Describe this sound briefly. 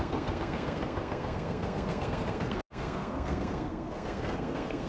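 Drift cars running at high revs while sliding, loud and continuous.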